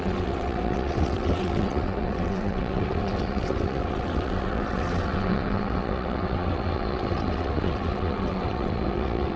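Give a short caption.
A boat engine running with a steady low hum, with wind rumbling on the microphone.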